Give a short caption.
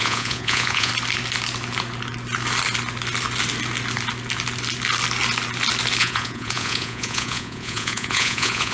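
Small plastic zip bag of uranium glass beads crinkling faintly and irregularly as it is turned and squeezed in the hand.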